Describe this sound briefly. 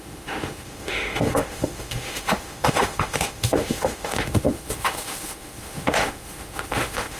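Deck of oracle cards being shuffled and handled.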